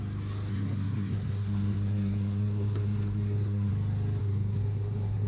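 Steady low mechanical hum at one unchanging pitch, with a stack of even overtones above it.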